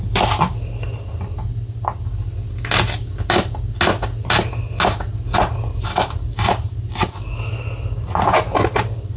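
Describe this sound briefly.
Kitchen knife chopping a garlic clove on a thin plastic chopping mat.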